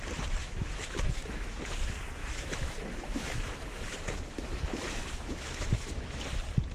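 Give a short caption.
Legs wading through floodwater, with irregular repeated splashing, while wind rumbles on the microphone.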